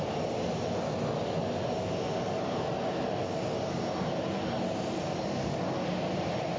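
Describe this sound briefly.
Kärcher WD 2 wet-and-dry vacuum cleaner with a 1200 W motor running steadily, with a high whine, while its floor nozzle is drawn over a soaked carpet, sucking up the water.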